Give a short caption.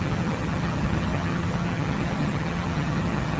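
Steady airflow and engine noise inside an airliner in cruise flight, an even, unchanging low rush.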